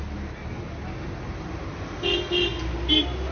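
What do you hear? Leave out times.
Steady low street-traffic noise.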